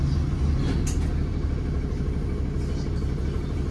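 City bus running, heard from inside the passenger cabin: a steady low engine and road rumble, with a short high hiss about a second in.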